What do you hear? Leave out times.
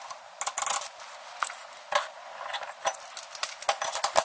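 Torque wrench with a long extension and socket working the backing-plate T-bolt nuts through the axle flange access hole: irregular metallic clicks and clinks, some in quick runs, as the nuts are torqued to 30 foot-pounds.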